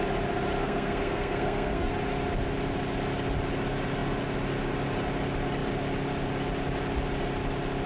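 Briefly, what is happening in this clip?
Goggomobil's air-cooled two-stroke twin engine running steadily while the car cruises along a country road.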